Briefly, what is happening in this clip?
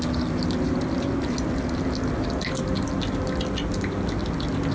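A raccoon chewing grapes: faint, irregular small wet clicks and smacks, over a steady low hum.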